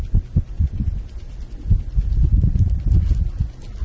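Hands and a sleeve sweeping close past the microphone, giving a run of soft, irregular low thumps and rumbles that grow denser about halfway through.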